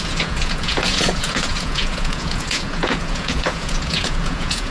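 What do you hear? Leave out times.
Wood fire crackling and popping, with irregular sharp snaps over a low steady hiss.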